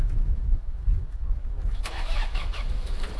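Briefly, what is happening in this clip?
Forklift engine running with a steady low rumble while it holds and moves a load.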